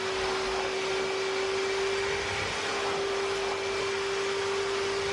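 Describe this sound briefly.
Red canister wet-and-dry vacuum running with its hose in use: a steady motor hum over the rush of suction air.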